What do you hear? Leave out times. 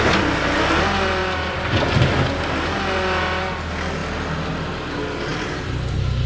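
Diesel engine of a compact track loader running as the machine drives in on its rubber tracks and backs out again, engine speed rising and falling.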